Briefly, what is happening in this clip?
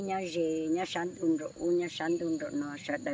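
A woman speaking in Hmong in short phrases with brief pauses, over a steady high-pitched drone of insects.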